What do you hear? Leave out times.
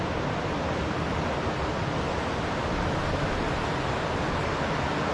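Steady rushing of a fast-flowing mountain river.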